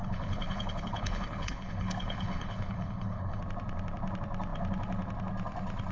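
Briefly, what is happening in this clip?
Caterpillar D10T bulldozer's diesel engine running steadily under load as it pushes coal, heard from on the machine.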